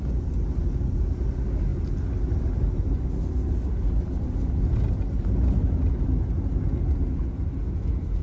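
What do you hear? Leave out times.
A car's engine and tyre rumble heard from inside the cabin while driving along a road, a steady low rumble throughout.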